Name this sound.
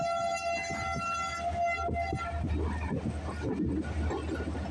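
train horn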